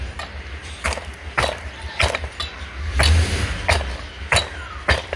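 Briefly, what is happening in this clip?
Repeated sharp metallic knocks, about a dozen at an uneven pace, as a long steel pipe is driven down over the rack shaft to tap a power steering rack seal into its housing until it seats fully. Two brief rushes of noise come in between.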